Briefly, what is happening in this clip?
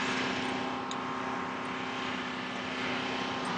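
A large crane's diesel engine running steadily at a low hum.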